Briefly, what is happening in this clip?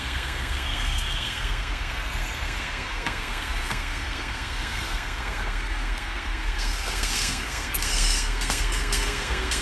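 Steady low rumble with a hiss of background noise, with a few faint clicks.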